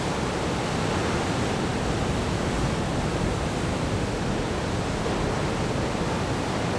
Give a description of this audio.
Sound of the waves, Very hot weather, Zoom H6+ Rode NT4